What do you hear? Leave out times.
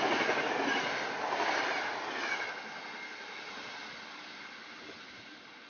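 Night train (Treno Notte) passing through at speed: its wheels clack over the rail joints in a regular rhythm under a steady whine.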